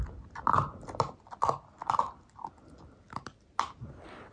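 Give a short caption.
Siberian husky puppy eating dry kibble from a plastic tub: irregular crunching and chewing, with a few short pauses.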